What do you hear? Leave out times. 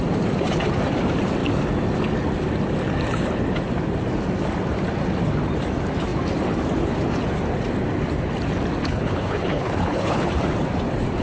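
Steady sound of wind on the microphone and small sea waves washing against the breakwater rocks, with a couple of faint clicks.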